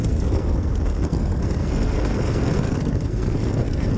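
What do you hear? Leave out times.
Continuous loud rumble and rattle of a small toy car rolling over a gravel drive while it is towed, heard through a camera mounted on its hood.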